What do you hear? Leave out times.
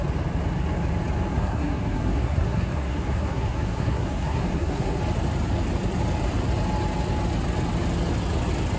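Diesel locomotive engine running close by: a steady heavy rumble.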